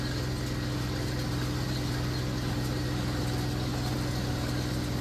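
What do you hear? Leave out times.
Tractor engine running steadily under load while powering a New Holland small square baler with a bale thrower through the PTO: a constant, even hum with no breaks.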